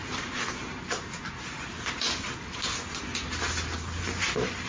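Plastic-sleeved comic books being flipped through by hand: soft rustling of the plastic bags and boards, with a few short crinkles and taps, the sharpest near the end.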